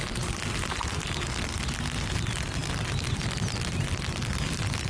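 Steady low rumble of an Airbus A380's engines at taxi power, with rain pattering close by in many quick irregular ticks.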